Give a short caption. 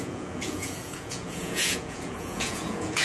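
A small child's footsteps climbing stairs.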